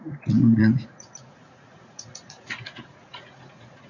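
Several faint, scattered computer mouse clicks, with a short low hum from a voice about half a second in.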